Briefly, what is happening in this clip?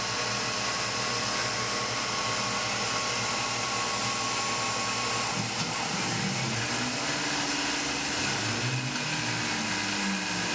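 Tormach PCNC 1100 CNC mill machining aluminium under flood coolant: a steady spindle and coolant-spray noise.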